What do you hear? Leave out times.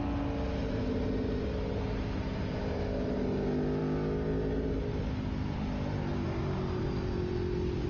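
Aprilia Tuono V4 Factory's V4 engine running hard under load, heard from the bike itself with wind rush on the microphone.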